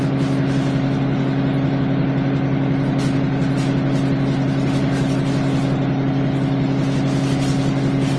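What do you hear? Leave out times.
Engine of a stopped vehicle idling, heard from inside the cab: a steady low hum.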